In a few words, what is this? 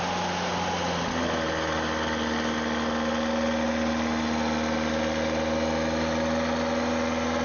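forklift engine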